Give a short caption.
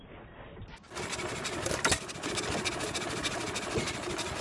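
Antique John Deere single-cylinder stationary engine running with a steady, even beat while driving a water pump by a flat belt.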